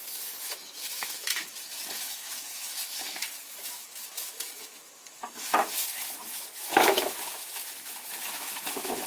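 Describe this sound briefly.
Disposable plastic gloves crinkling as hands sprinkle spices over a whole fish on a woven bamboo tray and rub them in: a loud, dense, crackly rustle.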